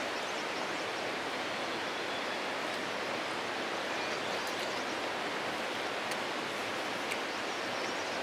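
Steady rushing of water, an even hiss without a break that starts abruptly a moment in.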